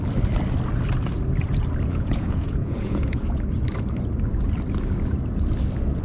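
Steady outdoor waterside ambience, a low rumble and hiss typical of wind and water. Two sharp clicks come about halfway through.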